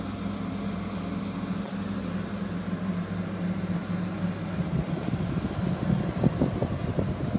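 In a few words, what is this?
hum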